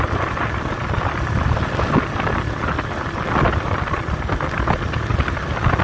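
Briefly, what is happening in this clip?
A vehicle's engine running with steady road and wind noise, heard from on board while driving.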